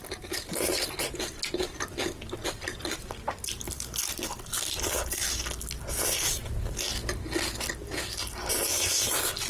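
Close-miked chewing and crunching of a mouthful of raw dill sprigs: an irregular run of crisp crunches and wet mouth clicks.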